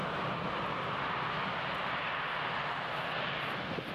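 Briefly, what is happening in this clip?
Airbus A350-900's Rolls-Royce Trent XWB turbofan engines running as the airliner rolls out on the runway after landing.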